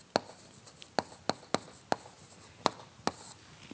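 Chalk writing on a chalkboard: about eight short, sharp taps as the chalk strikes the board stroke by stroke while a word is written.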